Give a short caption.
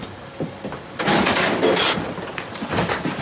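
Metro carriage interior on a film soundtrack.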